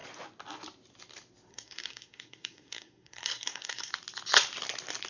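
Foil wrapper of a sealed trading-card booster pack crinkling as fingers work at tearing it open. Scattered crackles at first, then dense crinkling from about three and a half seconds in, with one loud crackle near the end.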